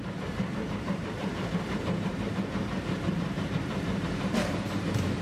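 A boat's engine running steadily with a low drone, with water churning past the hull.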